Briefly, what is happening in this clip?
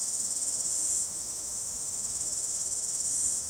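A steady, high-pitched insect chorus of cicadas or crickets fills the background.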